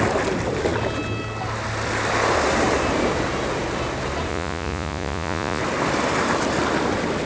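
Sea water washing and lapping in slow swells, with a low wind rumble underneath.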